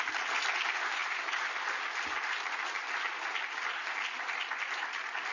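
A large audience clapping steadily.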